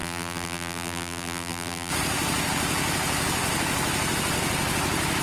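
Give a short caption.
Band sawmill running steadily as its blade rips lengthwise through a large gmelina (white teak) log. It is one unbroken machine drone with a hiss of sawing spread high up.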